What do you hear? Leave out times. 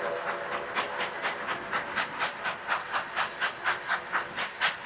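Cumbres & Toltec narrow-gauge steam locomotive working hard.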